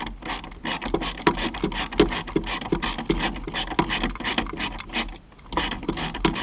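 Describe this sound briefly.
Hand ratchet with a T25 Torx bit clicking rapidly as small Torx bolts are wound in. It goes in long runs of fast clicks with a couple of brief pauses.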